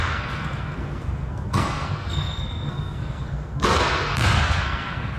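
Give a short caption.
A basketball thudding and bouncing on a hardwood gym court, with a dozen or so separate impacts, each echoing round the large hall.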